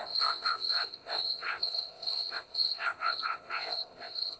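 A dog barking in two quick runs of short calls, the first at the start and the second about three seconds in, over the steady chirping of crickets.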